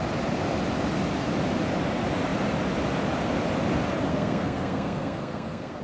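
Fast mountain river rushing over boulders in white-water rapids: a steady rush of water that fades down over the last second or so.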